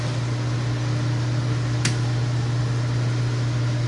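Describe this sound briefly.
Lincoln 1132 conveyor pizza oven running: a steady hum of its blower fan and motor.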